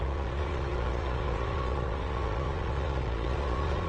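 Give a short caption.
Kubota 110 tractor's diesel engine running steadily under load while pulling a rotary tiller through the soil.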